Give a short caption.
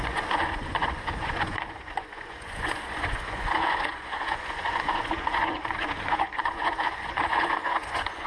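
Canyon Grand Canyon CF SL 8.9 mountain bike riding down a dirt and gravel singletrack, heard from an on-board action camera: a steady rush of wind and tyre noise with many small clicks and rattles from the bike over the rough ground.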